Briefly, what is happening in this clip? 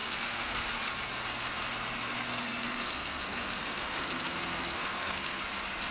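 Model trains running on a layout: a steady whir of locomotive motors and gearing, with the rattle and click of small wheels rolling over the track as a locomotive with a string of freight cars passes close by.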